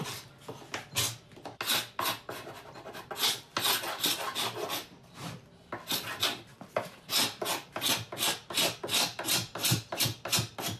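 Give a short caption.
Carbide paint scraper dragged in repeated rasping strokes across a painted wooden hutch, peeling off layers of paint and varnish down to the wood.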